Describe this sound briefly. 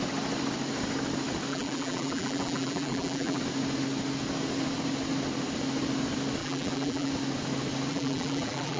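Steady aircraft engine drone: a low hum under a broad rush, with a faint high whine on top, unchanging throughout.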